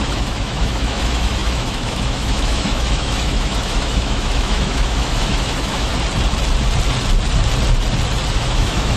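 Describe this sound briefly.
Heavy rain pouring down on open tarmac.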